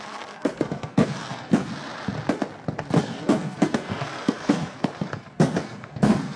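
Aerial fireworks shells bursting in quick, irregular succession: more than a dozen sharp bangs, with crackling in between.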